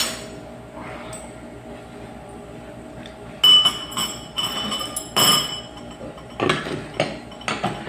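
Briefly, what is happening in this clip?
Dishes and kitchenware clattering as they are handled and put away.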